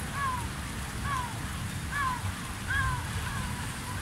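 An animal calling over and over, a short call that rises and falls, about once a second and about five times, over a low steady rumble.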